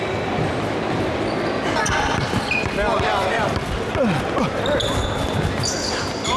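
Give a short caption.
A basketball being dribbled and bouncing on a hardwood gym floor during a game, with players' voices calling out across the hall.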